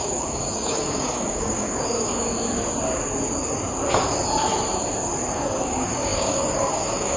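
A steady high-pitched drone like the chirring of crickets, with a faint knock about three and a half seconds in.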